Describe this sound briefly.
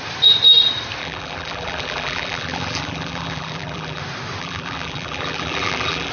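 Chopsticks and a porcelain rice bowl clinking.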